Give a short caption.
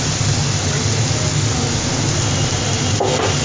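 Oil sizzling steadily in a nonstick pan around a tempering of dal, peanuts, cashews and curry leaves.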